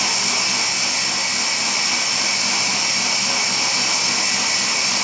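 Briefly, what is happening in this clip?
A machine runs steadily and without a break: a constant mechanical rush with a high whine and a low hum beneath it, with no change in speed.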